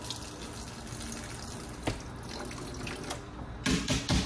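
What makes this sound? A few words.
faucet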